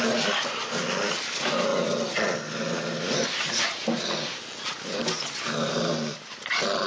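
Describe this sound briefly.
Husky puppies growling in short, repeated bouts while playing tug of war with a plush toy.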